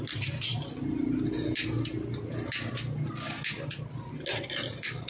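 Scattered sharp clicks and small ticks, about seven in all and unevenly spaced, as enamelled copper magnet wire ends and the ferrite-ring coil assembly are handled, over a faint low hum.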